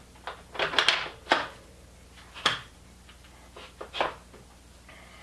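E-bike battery pack being slid onto its mounting plate on the bicycle's down tube to check the fit: a quick run of clicks, scrapes and knocks, then a few single knocks spaced a second or so apart.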